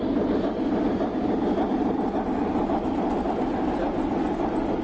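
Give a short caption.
Model trains running past on the layout track: a steady rumble of wheels and motors.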